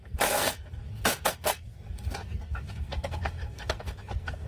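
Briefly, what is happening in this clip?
Cordless impact wrench run in short bursts, four of them.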